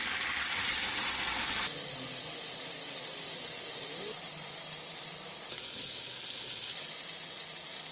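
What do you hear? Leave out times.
Pork belly slices sizzling and frying in their fat on a hot round griddle pan over a portable gas stove. The sizzle is a steady hiss that steps louder and quieter several times.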